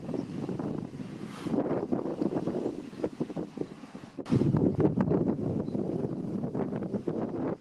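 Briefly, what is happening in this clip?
Wind buffeting the microphone over surf breaking on rocks, in uneven gusts.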